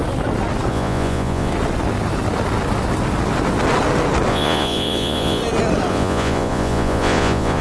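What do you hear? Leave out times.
Wind buffeting the microphone on a moving motorcycle, over the bike's engine and road noise in city traffic.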